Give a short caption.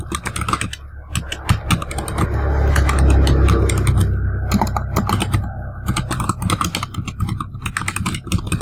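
Computer keyboard being touch-typed: quick runs of key clicks, one run per word, with short pauses between words.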